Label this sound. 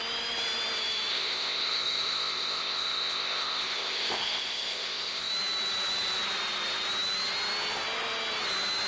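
quadcopter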